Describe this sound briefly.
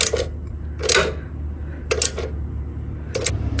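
Ratchet wrench clicking in short, scattered strokes as the oil tank mounting bolts are tightened.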